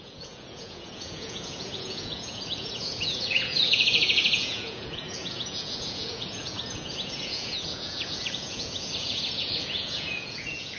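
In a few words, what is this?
nature ambience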